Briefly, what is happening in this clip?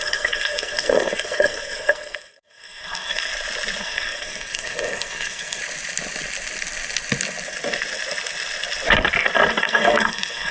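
Muffled underwater sound heard through a camera's waterproof housing on a night spearfishing dive.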